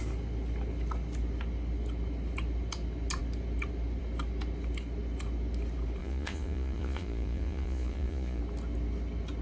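Steady low room hum, with scattered faint clicks and light crinkles as a foil drink pouch is handled and sipped through a straw.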